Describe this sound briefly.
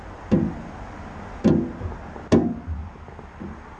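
Several sharp knocks and thumps on the basket of an aerial work platform.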